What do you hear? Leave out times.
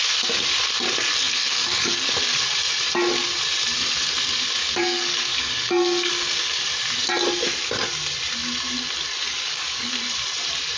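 Small fish frying in hot oil in a metal pot: the sizzle jumps up loud just after chopped tomatoes are tipped in.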